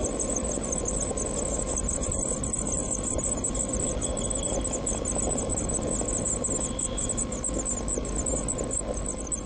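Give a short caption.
Week-old blue tit nestlings begging in the nest box. A loud burst of high-pitched calls with knocks from movement in the box comes while the parent is at the nest.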